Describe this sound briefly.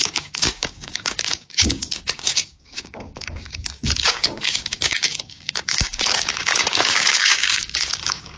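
Thin printed foil wrapper crinkling and tearing as it is peeled off a plastic egg-shaped lollipop. The rustling comes in bursts with short quiet gaps.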